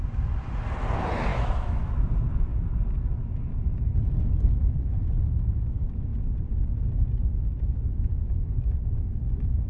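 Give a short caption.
Street traffic: a steady low rumble of road vehicles.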